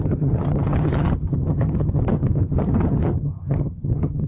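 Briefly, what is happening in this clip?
Wind buffeting the camera's microphone.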